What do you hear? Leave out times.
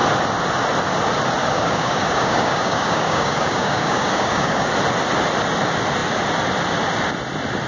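Urriðafoss, a high-flow waterfall and rapids on the Þjórsá river, rushing steadily.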